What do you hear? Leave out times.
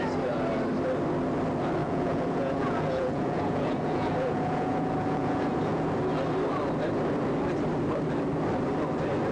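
Bus engine running steadily, heard from inside the passenger cabin with road and wind noise through the open window.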